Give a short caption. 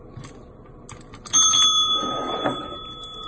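A few faint taps.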